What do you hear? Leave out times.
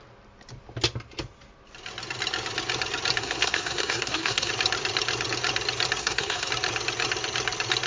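KitchenAid Classic stand mixer's motor running with the whisk whipping in the steel bowl, steady and loud.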